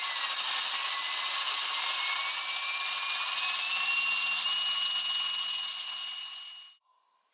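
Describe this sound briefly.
A small motor whirring, with a whine that dips in pitch and climbs back.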